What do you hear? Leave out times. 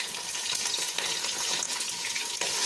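Sliced ivy gourd (coccinia) sizzling in hot oil with garlic and curry leaves over high heat: a steady hiss with many small crackles as a wooden spatula stirs it.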